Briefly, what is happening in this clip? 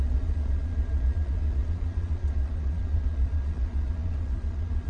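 Autosan Sancity M12LF city bus driving, its engine and running gear heard from the driver's cab as a steady low rumble, with the engine note rising and falling gently as the bus speeds up and slows. Tyre noise from the wet road runs under it.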